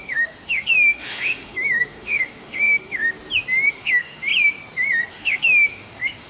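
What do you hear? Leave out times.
Rufous-bellied thrush (sabiá-laranjeira) singing: three phrases of quick, clear whistled notes with short pauses between them.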